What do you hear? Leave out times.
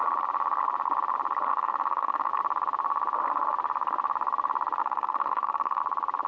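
Frogs calling in chorus.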